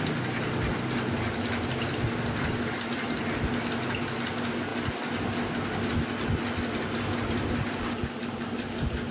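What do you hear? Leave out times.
Electric hair clipper running with a steady buzz while cutting short hair at the back of the neck.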